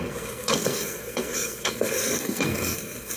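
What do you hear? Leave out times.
Ground beef, onions and browned meatballs sizzling in a stainless steel pot while a wooden spoon stirs them, knocking and scraping against the pot.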